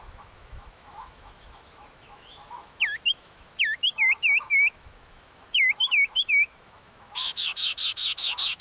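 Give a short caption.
Common iora singing: a run of sharp whistled chirps, a rapid trill.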